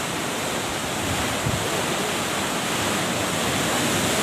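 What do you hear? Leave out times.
Wind blowing across the microphone over rough sea, a steady rushing noise with a few brief buffets.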